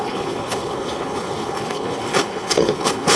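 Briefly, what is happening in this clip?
Aquarium water burbling steadily.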